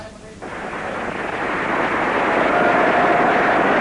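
Audience applauding on an old newsreel soundtrack, swelling in over the first second and then holding steady.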